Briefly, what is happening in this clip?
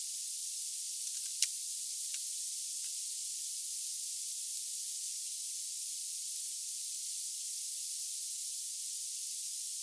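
Hatchet chopping into a log.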